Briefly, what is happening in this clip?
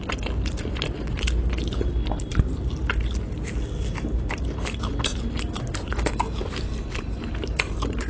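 A person chewing and biting food close to the microphone, with a steady run of short, sharp crunches and clicks.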